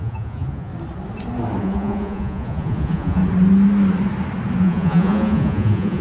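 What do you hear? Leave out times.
Street traffic: a car engine passes loudly.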